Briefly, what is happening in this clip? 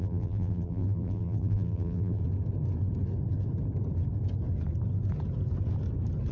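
Steady low rumble of a car in motion heard from inside the cabin: engine and tyre noise holding an even level throughout.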